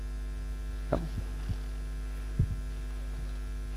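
Steady electrical mains hum in the recording, with a few faint, short knocks.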